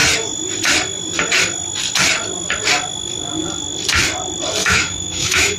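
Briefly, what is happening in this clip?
Knife slicing a red onion against a plastic chopping board.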